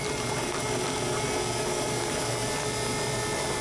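A steady electric hum: a low drone with a higher steady tone above it.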